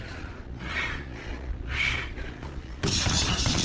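Hard exhaled breaths about once a second during floor leg lifts, then near the end a quick run of thuds from boxing gloves punching a heavy bag.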